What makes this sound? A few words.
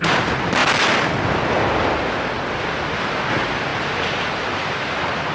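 building demolition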